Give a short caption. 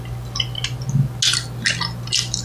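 Close-up mouth sounds of someone chewing food: soft wet clicks and smacks.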